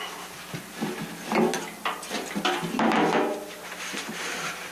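Workbench handling noise: a paper towel rubbed over a balsa wing joint to wipe off excess glue, with scattered light knocks of the wing and small parts against the bench.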